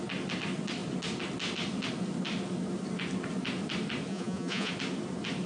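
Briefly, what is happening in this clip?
Chalk tapping on a chalkboard as words are written.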